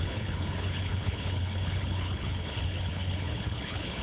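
Coal forge with its blower running: a steady rushing rumble of air driven through the burning coal fire. It cuts off abruptly near the end.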